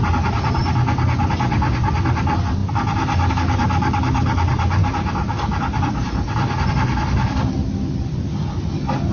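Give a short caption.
Graphite pencil hatching on drawing paper: a continuous scratchy rasp of quick back-and-forth strokes, broken by a few short pauses where the pencil lifts.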